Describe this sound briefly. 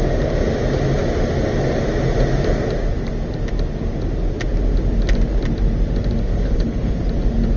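Car engine and tyre noise heard from inside the cabin while driving on snow-covered road.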